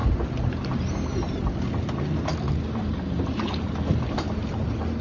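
Fishing boat's engine running steadily with a low hum, over a wash of wind and sea. A few faint clicks come through, and a brief louder noise comes near the end.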